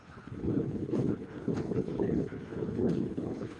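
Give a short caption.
Wind buffeting the camera's microphone.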